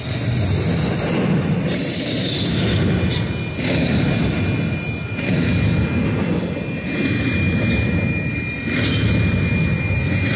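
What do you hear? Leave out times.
Double-stack container train's well cars rolling past at speed: a steady rumble of steel wheels on rail, with a thin high wheel squeal coming and going.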